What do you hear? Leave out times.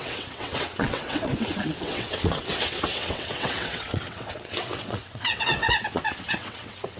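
A puppy rummaging among new toys in a cardboard box: plastic packaging and cardboard rustling and crinkling.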